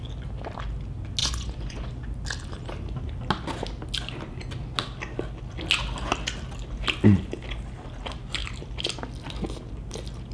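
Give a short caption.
A person chewing and biting food close to the microphone, with irregular short sharp clicks from the mouth. A steady low hum runs underneath.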